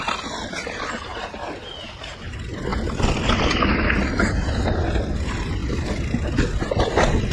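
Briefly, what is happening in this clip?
A 2017 Liv Pique 3 mountain bike being ridden along a dirt singletrack: the tyres roll over the trail, the bike rattles over bumps, and a few sharp knocks come through. Wind rumbles on the chest-mounted camera's microphone.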